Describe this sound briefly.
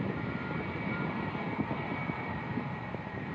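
Airbus A320's IAE V2500 jet engines running at low taxi power, heard at a distance: a steady high whine over a low, uneven rumble.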